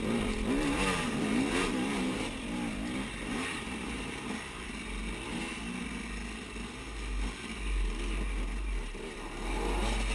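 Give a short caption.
KTM enduro motorcycle engine revving up and down under load while climbing a steep dirt hill, heard close from the rider's helmet with a low rumble of wind and buffeting.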